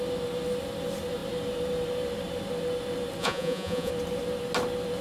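A steady hum with three light, sharp clicks in the second half, from a shim being fitted under a board on the CNC bed.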